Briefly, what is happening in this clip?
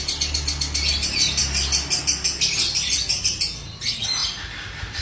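Lovebird giving the long, rapid chattering call known as ngekek.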